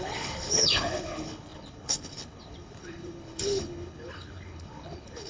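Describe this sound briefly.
Birds and chickens calling.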